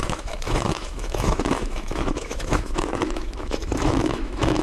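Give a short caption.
Close-miked crunching of frozen shaved ice as it is bitten and chewed: a dense, rapid run of crisp cracks.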